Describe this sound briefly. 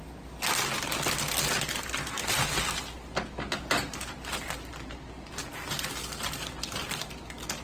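Plastic bags crinkling and rustling as frozen breaded chicken cutlets are handled and put into vacuum-sealer bags, with scattered sharp clicks and knocks of the frozen pieces.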